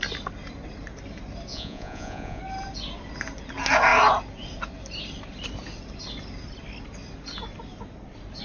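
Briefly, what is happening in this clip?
House crows feeding together.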